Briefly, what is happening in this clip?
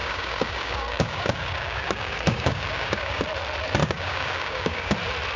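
Fireworks display.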